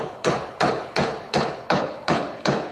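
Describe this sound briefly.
Hammer driving nails into the wood framing around a sliding glass door frame: five blows, a pause, three lighter taps.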